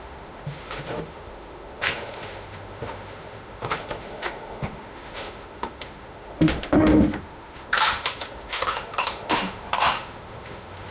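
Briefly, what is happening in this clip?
Footsteps and knocks of someone climbing a debris-strewn staircase.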